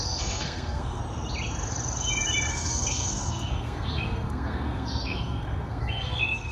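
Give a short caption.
Several songbirds chirping and trilling over a steady low rumble.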